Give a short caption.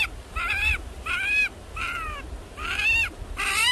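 A small wild animal caught in a trap crying in distress.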